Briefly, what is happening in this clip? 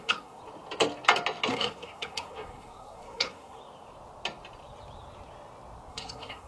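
Ratchet wrench clicking in quick runs as the nuts on the ladder mount's carriage bolts are tightened, with short pauses between runs.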